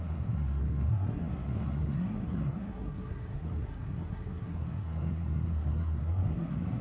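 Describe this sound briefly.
BMC Condor bus engine with a blown exhaust, heard from inside the passenger saloon as a loud low drone.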